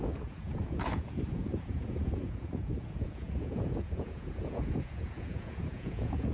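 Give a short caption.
Strong wind buffeting the microphone in a steady low rumble over the sound of surf on a rough sea, with a few short clicks.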